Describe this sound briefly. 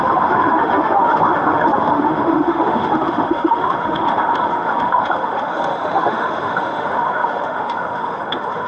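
Underwater water noise: a steady crackling, rushing wash.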